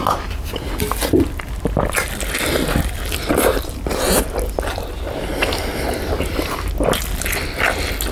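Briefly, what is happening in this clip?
A man chewing fried egg close to a lapel mic, with many irregular wet mouth clicks and smacks, and now and then a sip from a glass.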